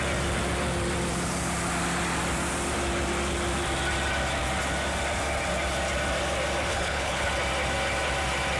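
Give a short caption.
Jeep's Willys F-head four-cylinder engine running steadily, driving a Jack & Heintz G32 DC aircraft generator through the transfer-case power take-off, with the generator spinning.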